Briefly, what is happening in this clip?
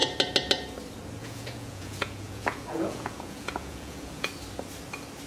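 Wooden spoon scraping and tapping tomato paste out of a small glass bowl into an aluminium pressure cooker.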